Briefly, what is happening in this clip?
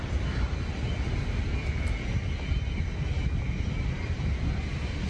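Steady low engine rumble with a hiss of wind or water over it.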